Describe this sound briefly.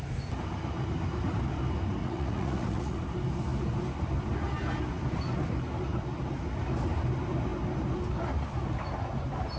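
Steady low rumble of a locomotive-hauled passenger train running along the track, heard from inside an economy coach, with a constant hum and a few light clicks.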